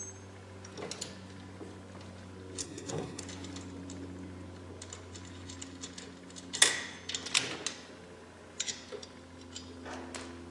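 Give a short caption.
Steel winch fairlead and mounting-plate hardware being handled and fitted: scattered light metallic clicks and knocks.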